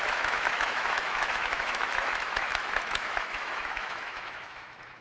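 Large audience applauding, a dense patter of many hands clapping that dies away over the last second or so.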